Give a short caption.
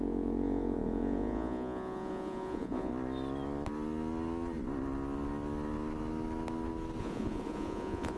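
Motorcycle engine pulling away from a standstill and accelerating hard.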